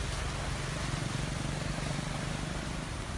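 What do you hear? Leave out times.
Muddy floodwater rushing past in spate: a steady, dense roar of a river in flash flood. A few faint short high chirps sound over it.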